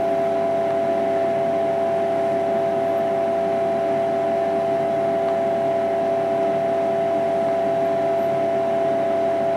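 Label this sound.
electrical hum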